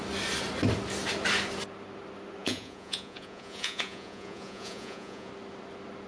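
Gloved hands handling the plastic housing of a Milwaukee M18 battery pack: rustling with one sharp plastic knock about a second in, then several light clicks and taps as a soldering iron and desoldering pump are brought to its circuit board.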